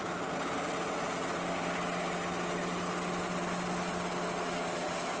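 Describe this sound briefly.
Light military helicopter running on a ship's flight deck with its rotors turning: a steady high turbine whine over rotor noise.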